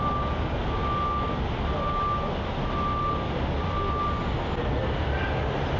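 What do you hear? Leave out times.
Steady heavy engine drone with a low rumble, typical of an idling truck working at a cargo dock.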